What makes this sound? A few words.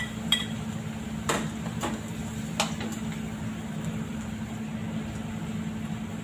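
wok stirring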